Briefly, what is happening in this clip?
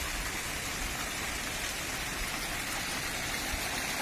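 Garden fountain jets splashing into shallow pools: a steady hiss of falling water.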